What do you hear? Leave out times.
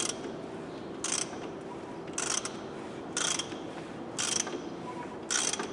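Ratchet wrench turning the crankshaft of a BMW 320d's four-cylinder diesel by hand at the crank pulley bolt.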